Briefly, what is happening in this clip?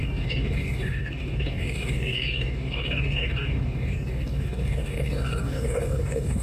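Steady low hum of a boat engine driving the barge along the river.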